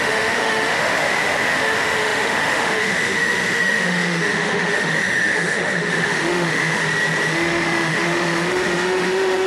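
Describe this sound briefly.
Dirt-track modified race car's V8 engine heard from inside the cockpit at racing speed, loud and continuous.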